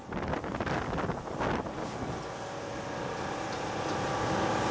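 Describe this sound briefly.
Yanmar DE24GZ motorboat under way at speed.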